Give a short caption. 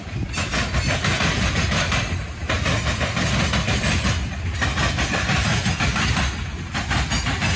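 Freight cars of a CSX manifest train rolling past, steel wheels on the rails.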